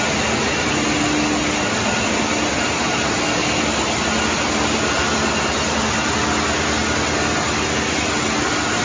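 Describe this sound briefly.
Guascor gas engine-generator set running steadily on digester methane: a loud, even engine drone with a deep steady hum.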